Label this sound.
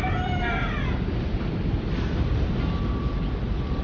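bird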